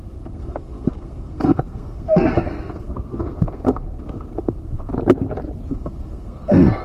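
Water gurgling and slapping against a kayak hull, with scattered knocks as a fishing rod and reel are handled against the hull. Two louder short gulps drop in pitch, about two and a half seconds in and again near the end.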